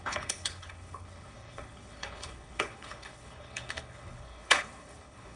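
Small metallic clicks and clinks of a battery terminal bolt and the charger lead's ring connector being fitted by hand on a riding mower's 12-volt battery, with one sharp click about four and a half seconds in. A low steady hum runs underneath.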